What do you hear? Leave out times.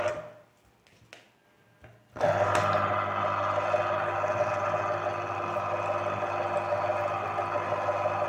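Electric citrus juicer motor running with a steady hum as a lemon half is pressed down onto its spinning reamer.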